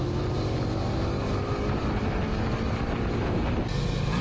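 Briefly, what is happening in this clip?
Moto Morini X-Cape 650 parallel-twin motorcycle engine running at a steady cruise on a paved road, with wind and road noise rushing over the microphone.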